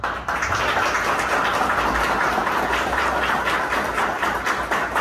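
Applause: a roomful of people clapping, starting suddenly and dense, thinning into more separate claps near the end.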